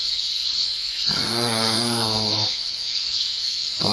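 A steady high hiss starts abruptly out of silence. About one and a half seconds in, a low voice gives one drawn-out groan at a near-steady pitch, lasting about a second and a half.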